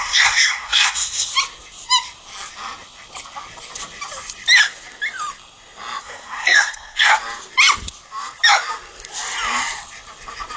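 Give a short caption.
Domestic waterfowl calling over and over in short calls, some sliding in pitch.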